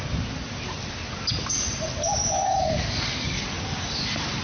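Birds calling: a dove gives a short low coo about two seconds in, over thin high chirps, with a low rumble underneath.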